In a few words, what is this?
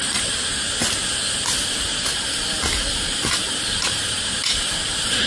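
bird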